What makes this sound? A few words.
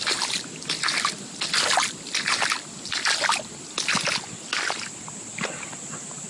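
footsteps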